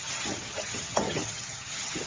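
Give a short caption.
Shredded cabbage sizzling in hot tempered oil in a metal kadhai, with a steel spoon scraping and clicking against the pan as it is stirred.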